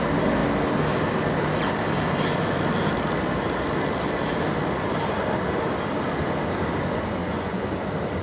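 Two coupled Class 377 Electrostar electric multiple units running away over the pointwork: a steady noise of wheels on rail with scattered clicks, slowly fading.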